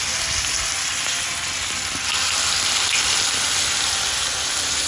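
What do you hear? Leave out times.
Bone-in veal rib chops sizzling hard in hot oil on a saj griddle. The sizzle starts suddenly and steps up several times as more chops go down, with a few sharp spitting pops.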